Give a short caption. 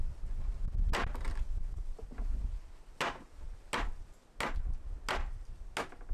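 Steel hatchet chopping along the edge of a wooden board to thin it.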